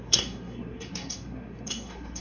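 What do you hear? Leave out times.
Shell of a hard-boiled egg crackling and peeling off under the fingers: a scatter of small, sharp clicks and ticks, with a steady low hum beneath.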